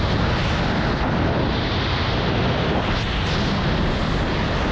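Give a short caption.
Loud, steady rush of wind buffeting the microphone of a camera carried in wingsuit flight, rising and easing slightly now and then.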